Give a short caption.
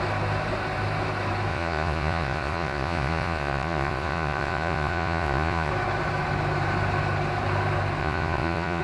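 Outboard motor of a MacGregor 26-X sailboat running steadily while the boat motors along, an even, unchanging engine hum.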